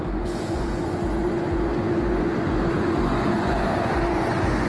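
Diesel engine of an International cargo truck running with a steady hum. It grows louder as the truck approaches and passes close by about four seconds in, then begins to fade.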